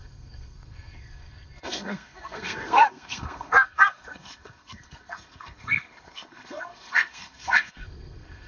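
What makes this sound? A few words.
dog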